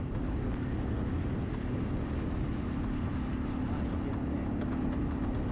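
Motorbike engine running at a steady speed while riding, with a steady drone and wind rushing over the microphone.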